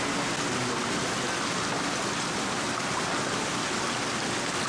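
Water running and splashing steadily in a live fish tank holding gizzard shad, with a few light splashes near the end as a mesh scoop net works in the water.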